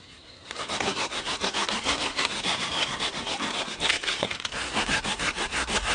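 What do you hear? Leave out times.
Folding hand saw cutting through a dry dead branch, with quick, even back-and-forth strokes.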